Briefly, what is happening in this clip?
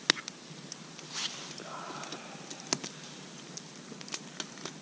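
Metal spoon clinking against an enamel camp mug as oatmeal is stirred, with a short pour of hot water from a kettle into the mug. The clinks come as scattered sharp ticks.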